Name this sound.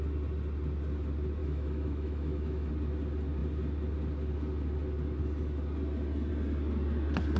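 motor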